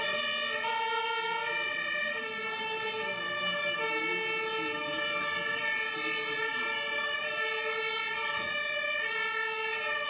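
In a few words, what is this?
siren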